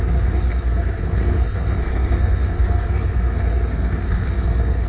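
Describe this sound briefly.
IMT 539 tractor's three-cylinder diesel engine running steadily under load while pulling a harrow. A low rumble carries a thin, unchanging tone throughout.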